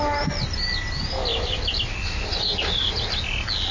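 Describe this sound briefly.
Several small songbirds singing and chirping together in a continuous chorus of quick high notes.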